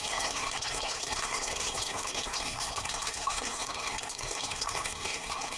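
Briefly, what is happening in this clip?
Groundwater trickling and splashing into a basement sump pit from the French drain inlet, with scattered drips, while the sump pump sits switched off and the pit refills.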